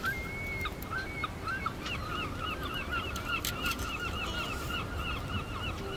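A bird calling in a long, even series of short, sharp notes, about five a second, ending on a falling note, over a low rumble of wind and sea.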